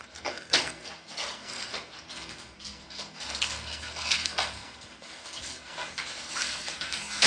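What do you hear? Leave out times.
Crisp seaweed sheets crackling and crunching as a child bites and chews them.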